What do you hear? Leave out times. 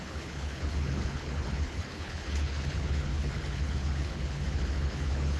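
Hurricane rain and wind.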